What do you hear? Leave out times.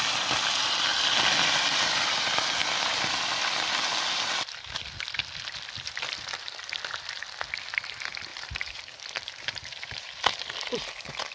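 Trout frying in oil in a small pan over an open wood fire.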